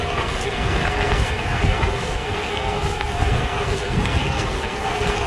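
Mountain bike being ridden over a dirt trail: low, uneven rumble of wind and tyres on the camera microphone, a steady mechanical whine from the drive, and scattered small clicks and rattles from the bike.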